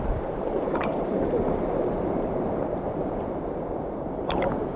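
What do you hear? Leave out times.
Small sea waves sloshing and lapping against a camera held at the water's surface, a steady dull wash.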